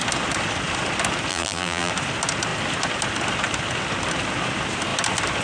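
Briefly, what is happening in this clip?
Thunderstorm rain: a steady hiss with many sharp, irregular ticks of drops tapping close by.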